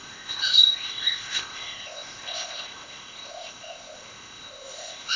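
Outdoor birdsong: a string of short low notes and a few small rising chirps, cut through by two short, sharp, high-pitched calls, the loudest sounds, about a second in and again near the end.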